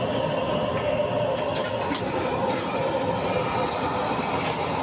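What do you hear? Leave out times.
High-output gas wok burner running at full flame, a loud steady roar, with food sizzling in the hot wok and a few sharp clinks of a metal ladle against the wok.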